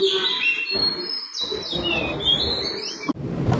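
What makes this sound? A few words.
glue bottle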